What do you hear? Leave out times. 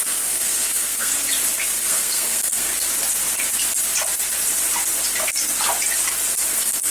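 Shower water running and pattering onto a plastic shower tray, a steady hiss with many small scattered drip ticks.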